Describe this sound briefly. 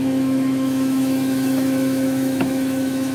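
Woodworking machinery running steadily: a four-sided planer with its dust extraction, giving an even, loud hum.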